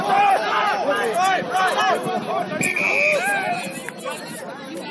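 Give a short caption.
Several voices overlapping as rugby players and sideline spectators call and shout, with no clear words.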